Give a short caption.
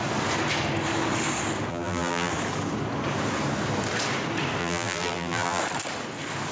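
Skis sliding and edging over hard-packed snow: a steady rushing scrape, with several sharper scrapes as the edges bite on the turns.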